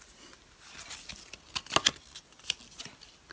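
Pokémon trading cards being handled: a scattering of light flicks and taps as cards are moved through the stack, the loudest pair about one and a half seconds in.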